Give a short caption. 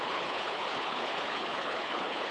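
Stream water rushing and splashing down a rocky cascade, a steady dense hiss.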